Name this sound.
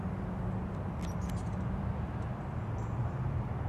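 hummingbird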